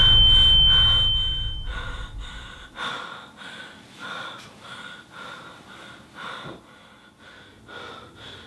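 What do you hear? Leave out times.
A woman gasping and breathing hard.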